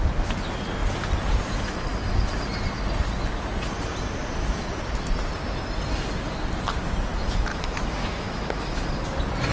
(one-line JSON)
{"title": "Perchel Sur, Málaga, Málaga, Espanja - Asking the way, walking around", "date": "2007-12-23 17:01:00", "description": "Walking to the bus station in a peaceful area.", "latitude": "36.71", "longitude": "-4.43", "altitude": "11", "timezone": "Europe/Madrid"}